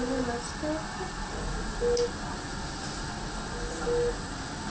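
Soft, short hummed notes from a woman cooing to the baby in her arms, a few scattered notes on a steady pitch. The sound fades out and stops in the last half second.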